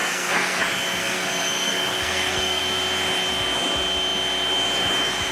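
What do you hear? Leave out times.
Giraffe Tools Grandfalls electric pressure washer running steadily with a high motor whine, its water jet spraying from a 40-degree nozzle onto a bicycle frame.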